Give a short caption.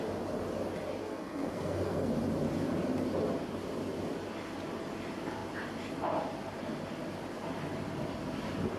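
A metal spoon stirring thick mung bean soup in a stainless steel pot, scraping through the soup and now and then clinking against the pot, over a steady hiss.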